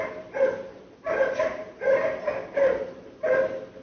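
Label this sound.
dog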